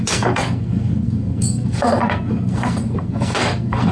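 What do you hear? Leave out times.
Hard plastic knocks and clicks as a Ski-Doo plastic jerry can is seated on a snowmobile's rear rack and its strap and buckles are fastened.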